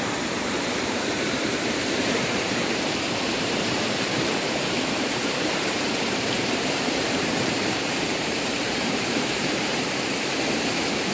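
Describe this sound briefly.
A muddy river running high and fast, its water rushing steadily over shallow rapids.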